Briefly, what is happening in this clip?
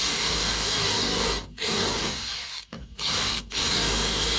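Cordless drill boring into a metal button-head grease fitting with a small bit, drilling it out to be tapped for a standard Zerk.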